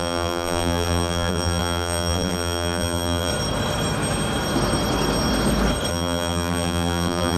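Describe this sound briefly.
Steady outdoor background rumble with a few faint, constant high-pitched whines.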